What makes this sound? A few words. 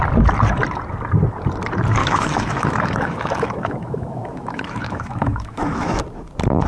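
water splashing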